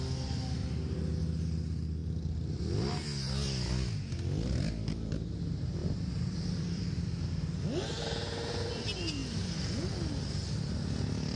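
A column of motorcycles riding past one after another, their engines running in a steady mixed drone. The engine pitch sweeps up and down sharply about three and eight seconds in as bikes pass close and riders work their throttles.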